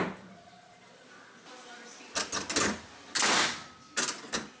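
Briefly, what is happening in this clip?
Claw hammer striking an overhead wooden top plate.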